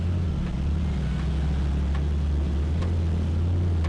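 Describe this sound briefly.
Lifted off-road Jeep's engine running under load as it crawls through mud.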